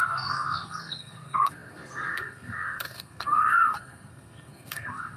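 Birds calling outdoors: a series of short, harsh calls repeated about five times, loudest at the start, with a few sharp clicks between them.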